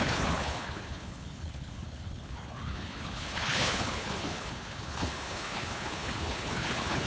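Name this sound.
ocean waves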